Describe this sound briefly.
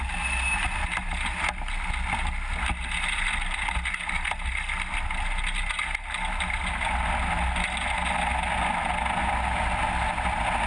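Light aircraft's piston engine and propeller running steadily at low power while the plane taxis.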